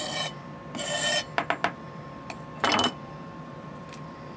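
Santoku knife scraping against a plastic cutting board, twice briefly, as chopped parsley and celery leaves are gathered, then three quick light taps and a last louder scrape and knock as the knife is handled and set down on the board.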